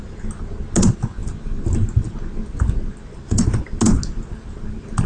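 Typing on a computer keyboard: a short run of irregular key clicks, with a louder stroke about a second in and two more around four seconds.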